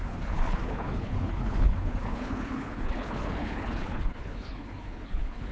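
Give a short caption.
A car driving past on the road.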